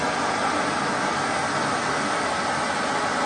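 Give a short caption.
Hand-held gas torch flame hissing steadily while heating a .50 caliber tracer element held in pliers to make it ignite. The hiss starts and stops abruptly.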